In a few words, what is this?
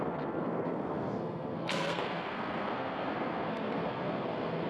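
explosion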